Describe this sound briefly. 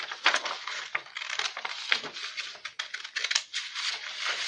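Scissors cutting through stiff paper pattern sheet in several long runs of snipping, with short pauses between them and the paper rustling as it is turned.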